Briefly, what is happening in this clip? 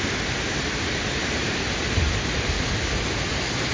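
Fast mountain river rushing over rocks in white-water rapids: a steady, even roar of water.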